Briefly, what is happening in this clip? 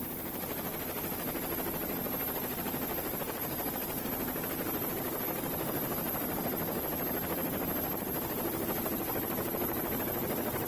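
Radio-controlled model helicopter's rotor and motor running steadily in flight, heard from the onboard camera, with a thin, very high steady whine over a dense drone.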